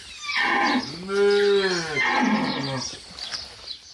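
A cow mooing: one long moo of about two and a half seconds that rises and then falls in pitch.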